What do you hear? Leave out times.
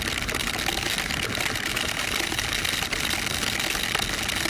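Motorcycle riding at road speed in the rain: the engine's steady drone under a loud, even rush of wind and wet-road noise.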